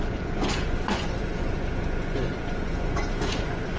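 Steady low background rumble with a few short, sharp clicks: two in the first second or so and two more near the end.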